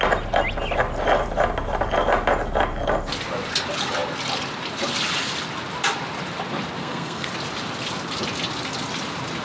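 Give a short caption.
Water being poured and splashing at plastic storage barrels, with a couple of sharp knocks of containers.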